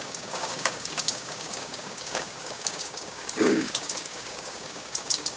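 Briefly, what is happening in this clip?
Light drizzle pattering.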